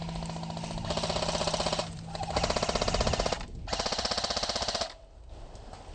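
Airsoft electric rifle firing on full auto, three bursts of rapid, evenly spaced shots of about a second each, the last ending about four and a half seconds in.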